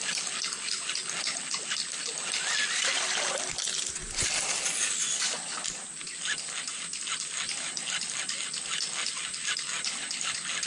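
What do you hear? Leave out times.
Baitcasting reel in use from a small boat: line hisses off the spool on two casts, with sharp clicks as the reel engages, and the reel is cranked in between. Water laps against the hull throughout.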